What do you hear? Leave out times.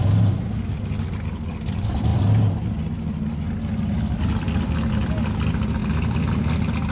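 Off-road race prerunner truck's stock 4.0-litre engine running at a low, steady idle.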